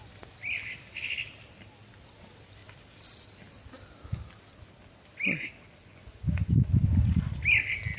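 Insects chirring steadily in a high band, with a few short chirps scattered through. Near the end a low rumble lasts about two seconds.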